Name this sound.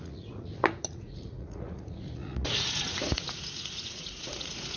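cooking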